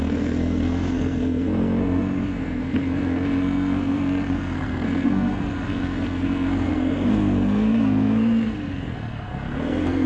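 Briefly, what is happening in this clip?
Dirt bike engine running under way, its revs rising and falling.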